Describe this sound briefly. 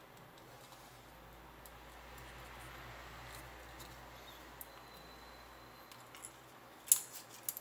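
Light clicks and taps of tablet parts being handled: the mainboard and plastic frame knocking and pressing together on a silicone work mat.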